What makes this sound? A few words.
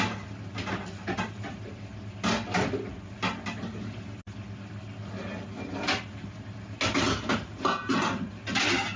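kitchenware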